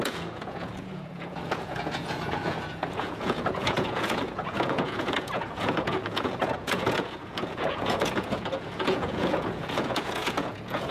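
Excavator bucket ripping and crushing the hood and front end of a Dodge Caravan minivan: irregular, repeated cracks and crunches of metal and plastic over the steady hum of the excavator's engine.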